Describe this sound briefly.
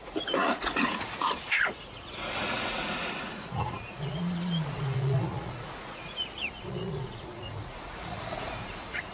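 Lionesses growling and snarling as they attack a lion cub.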